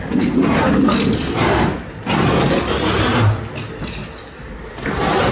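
Irregular rubbing and scuffing of carpet and underlay being handled and pressed into place, a string of short scrapes that come and go.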